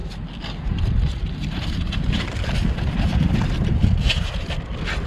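Wind buffeting the microphone as a steady low rumble, with a few faint scratches and rustles of baby rabbits shuffling against each other in a cardboard box.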